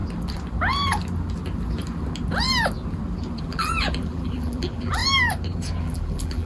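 Baby kitten mewing four times: short, high-pitched mews, each rising and then falling in pitch, spaced about a second or more apart. Faint soft clicks can be heard between them.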